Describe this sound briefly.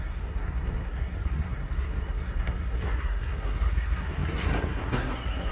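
1999 GMC K3500 pickup with a Fisher snow plow, its engine running with a steady low rumble while plowing.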